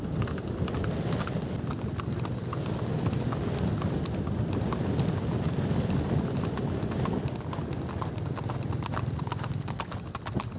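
Several horses' hooves clip-clopping on an asphalt road as the group moves along, the hoof strikes overlapping, growing denser towards the end.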